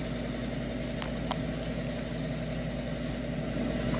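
A cat purring steadily, with two light clicks just over a second in.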